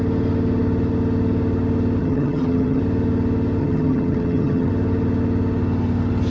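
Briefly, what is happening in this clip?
LG front-loading washing machine running with its drum turning at a steady speed.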